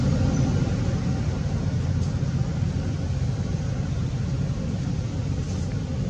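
Steady low rumbling background noise with no distinct events, easing slightly in loudness.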